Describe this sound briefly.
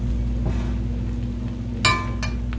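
A metal spoon stirring jambalaya (rice with pork and sausage) in a cast-iron Dutch oven. It scrapes through the rice and clinks against the pot a few times with short metallic rings.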